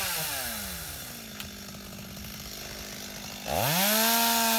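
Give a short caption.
Two-stroke chainsaw cutting tree branches. It revs to full throttle in four long bursts, each ending with a few quick throttle blips before falling back to idle.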